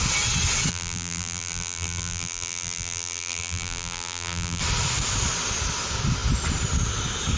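Background noise of a passing vehicle: a low rumble, a hiss that stops about three and a half seconds in, and a thin high whine that falls slowly in pitch toward the end.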